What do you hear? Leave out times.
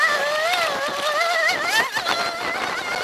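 Ski-Doo Summit X 800 two-stroke snowmobile engine running under way, its pitch rising and falling with the throttle.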